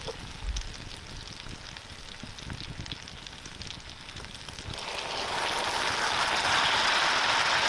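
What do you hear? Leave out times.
Mackerel tuna frying in a pan of oil and sauce over a wood fire: a soft sizzle with small taps and scrapes of a wooden spatula.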